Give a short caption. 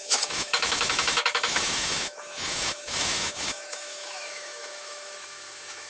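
Workshop tool noise: a loud hissing burst.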